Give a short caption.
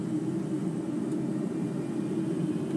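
Twin PT6A turboprop engines and propellers of a Beechcraft King Air B200 heard from inside the cockpit, coming up to takeoff power.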